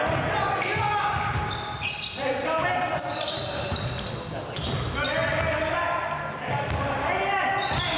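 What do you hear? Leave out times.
A basketball dribbled on a hardwood gym floor, its bounces echoing in the large hall, amid players' voices and short high-pitched squeaks.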